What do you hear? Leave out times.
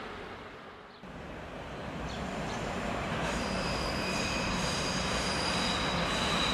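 Berlin S-Bahn electric train running over an elevated railway bridge.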